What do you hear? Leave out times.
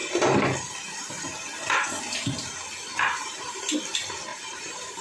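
Dishes and kitchen utensils being handled on a counter.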